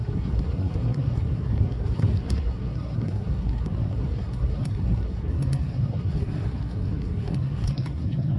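Steady low rumble of a car driving on a wet road, heard from inside the cabin: engine and tyre noise, with a few faint ticks near the end.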